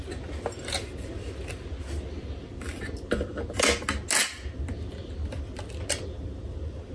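Lithgow Model 1A single-shot bolt-action .22 rifle being handled: light clicks and rattles from the action, then two sharp metallic clacks about half a second apart a little past the middle as the bolt is worked.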